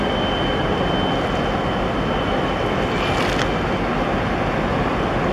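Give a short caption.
Steady engine drone of a boat underway, with water rushing and wind on the microphone.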